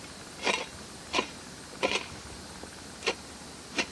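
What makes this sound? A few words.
hoe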